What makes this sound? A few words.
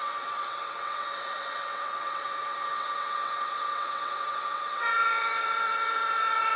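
router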